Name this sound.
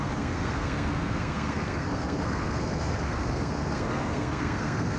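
motorcycle engine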